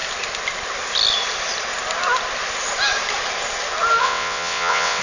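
Waterfowl calling on a lake: a series of short calls over steady background noise. A few thin, high chirps from small birds come about half a second in and again midway.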